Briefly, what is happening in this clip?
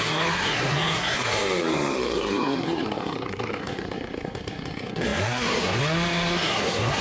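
Stihl MS660 Magnum two-stroke chainsaw cutting through a felled log, its engine revved up and let down again and again. It settles back to a quieter idle briefly several times.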